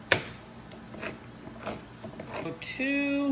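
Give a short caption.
Canned mixed vegetables being emptied into a glass mixing bowl: a handful of sharp clinks and knocks as the metal can and a spatula strike the bowl's rim.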